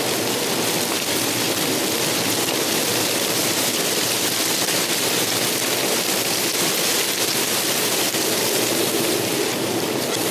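Steady rush of wind, with faint scattered crunches of footsteps on a volcanic gravel path.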